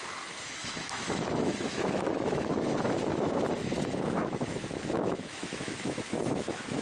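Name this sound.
wind noise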